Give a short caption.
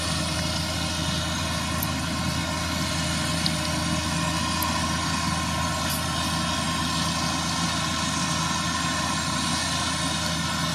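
ROPA Tiger 4 self-propelled sugar beet harvester running steadily while lifting beets.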